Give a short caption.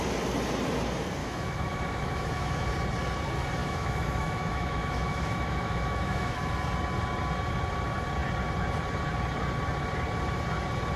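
Fire truck diesel engines running hard and steady to drive their pumps and aerial ladder, a continuous rumble with a rushing hiss.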